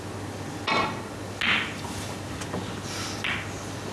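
Snooker shot: the cue tip strikes the cue ball with a sharp click about a second in, the cue ball clicks into an object ball under a second later, and a fainter knock of a ball follows near the end.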